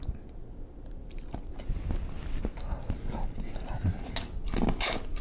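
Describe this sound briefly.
A person biting kernels off a buttered corn cob close to the microphone and chewing them, a run of short crisp crunches with wet chewing between.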